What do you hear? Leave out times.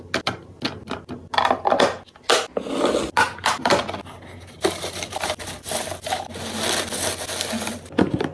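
Clear plastic produce storage containers handled on a granite countertop: many sharp clicks and taps of the bin, vented tray and lid, with a few short rustling stretches as broccoli florets go into the container.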